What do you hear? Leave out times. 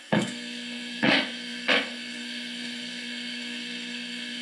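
A Univox U-1226 tube guitar amp hums loudly through its speaker, a steady buzzing hum made of many tones.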